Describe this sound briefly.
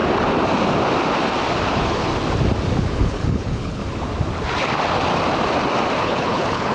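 Small Gulf of Mexico waves breaking and washing up the sand at the water's edge.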